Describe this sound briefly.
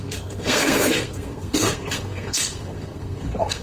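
Close-miked mukbang eating: irregular wet smacks, sucks and chewing as meat is bitten and torn off chicken pieces.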